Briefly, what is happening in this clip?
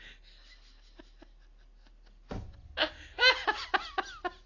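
A man laughing out loud.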